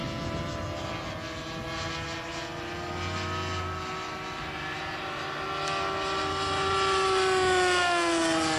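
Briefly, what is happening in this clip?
Nitro-fuelled O.S. 1.60 glow engine of a giant-scale RC sport plane running at high throttle with its propeller buzzing as it flies.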